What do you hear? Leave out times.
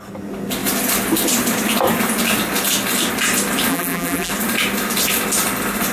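Water pouring from a tube into a plastic bucket, splashing as it fills, adding weight to load the fishing-line knot on the break-strength test jig.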